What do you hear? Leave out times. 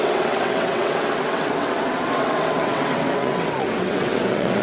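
Several Super Street dirt-track race cars running laps at speed. Their engines overlap, each note rising and falling as the cars pass and come off the corners.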